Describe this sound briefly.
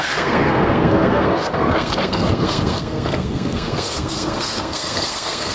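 Gas torch flame hissing loudly, with crackling pops, as it heats a rusted, seized exhaust flange bolt and nut to red heat.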